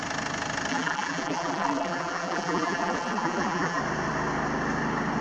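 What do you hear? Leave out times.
Mazda BT-50's 2.5-litre WL four-cylinder turbodiesel running at high revs, steady and loud.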